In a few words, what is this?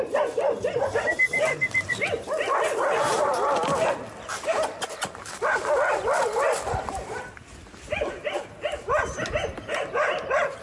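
dog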